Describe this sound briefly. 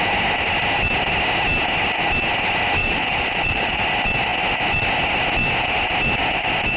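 Model locomotive's small electric motor and gearing running steadily, a loud constant whine heard close up from on board the train, with fine rapid ticking from the wheels on the track.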